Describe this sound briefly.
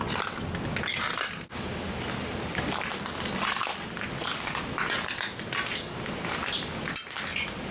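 Footsteps crunching over shards of hail-broken greenhouse glass, each step giving a burst of crisp crunching and clinking.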